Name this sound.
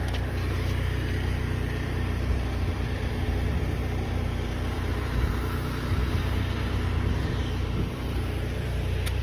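engine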